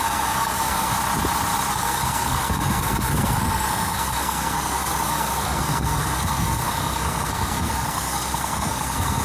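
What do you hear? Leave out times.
Diesel engine of a 1998 Mack CH613 tractor truck idling steadily, with a few brief low rumbles over it.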